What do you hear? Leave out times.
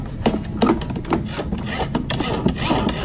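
Hands handling the plastic body and parts of a Roomba i7 robot vacuum: irregular light clicks and knocks over rubbing and scraping.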